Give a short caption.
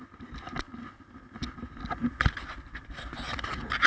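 Honda TRX250 ATV's single-cylinder four-stroke engine running at low speed.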